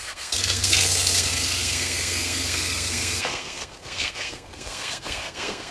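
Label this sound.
faucet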